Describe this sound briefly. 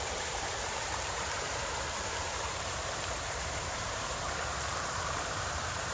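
Small waterfall pouring down a concrete channel into a pond: a steady rush of falling, splashing water.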